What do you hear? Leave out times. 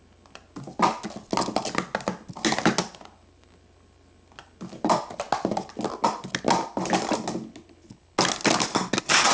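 Plastic sport-stacking cups clattering on a table as a 3-6-3 is stacked up and down.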